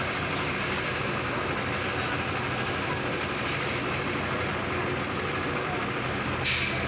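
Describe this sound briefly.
Fire truck engine running steadily close by, a low even hum that does not change.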